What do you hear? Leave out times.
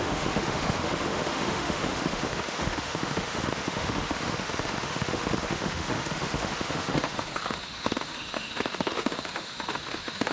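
Heavy rain pouring steadily.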